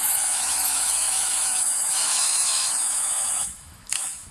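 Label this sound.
pneumatic sewing machine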